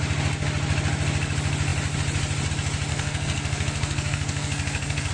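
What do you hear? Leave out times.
Band sawmill running with a steady low drone.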